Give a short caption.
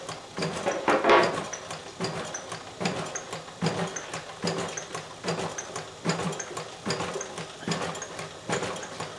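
1932–33 Easy washing machine running, its three stainless-steel plunger cups pumping up and down in soapy water while the agitator turns a notch each stroke. The mechanism gives a steady, rhythmic clatter.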